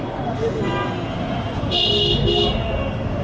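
A vehicle horn honks twice in quick succession, about one and a half seconds in, over a steady murmur of street traffic and voices.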